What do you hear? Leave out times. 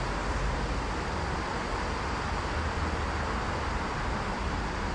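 Steady city road traffic noise, an even hum of many vehicles.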